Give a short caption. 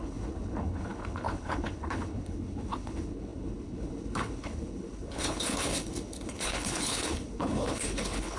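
Hard plastic model-kit parts clicking and knocking together as they are handled and dry-fitted, in scattered sharp taps at irregular intervals.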